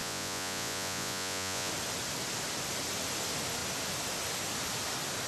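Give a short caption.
Floodwater from a typhoon surging through a rocky gorge as a constant loud roar of whitewater rapids, mixed with wind noise.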